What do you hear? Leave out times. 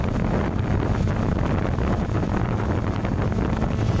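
Motor of a camera-carrying RC aircraft running steadily in flight, an even hum under wind noise on the microphone.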